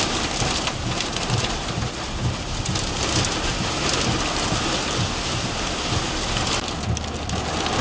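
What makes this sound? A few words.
rain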